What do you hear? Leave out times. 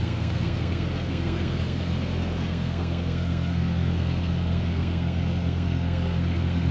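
Tractor engine running steadily, driving a wheat thresher through its PTO shaft.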